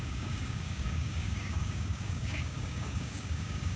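Steady low rumble of engine and road noise heard from inside the cab of a moving vehicle.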